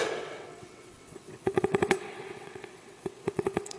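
Ibanez electric guitar: a note dying away at the start, then a quick run of about six picked notes on one pitch about halfway through. A few fainter string clicks follow near the end.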